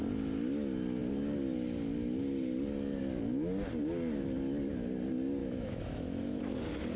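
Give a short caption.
Dirt bike engines revving up and down hard under load on a steep, rocky hill climb.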